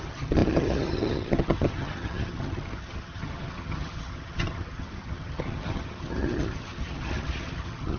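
Footsteps and rustling in dry leaf litter on a forest floor, with a sharp click about four and a half seconds in.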